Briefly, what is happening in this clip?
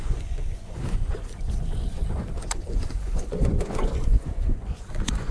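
Wind rumbling on the microphone and water lapping against the hull of a small metal fishing boat, with a few sharp clicks.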